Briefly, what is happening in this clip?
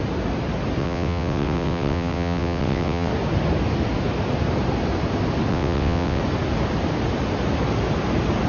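Steady rushing of river rapids pouring over boulders in a narrow rock gorge, an even, unbroken noise.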